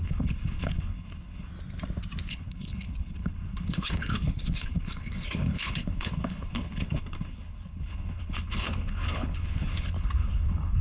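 Sheet-metal wood stove parts clinking and clattering as they are handled and fitted together: scattered light metallic clicks, busiest in the middle with the loudest clank about five and a half seconds in, over a low steady rumble.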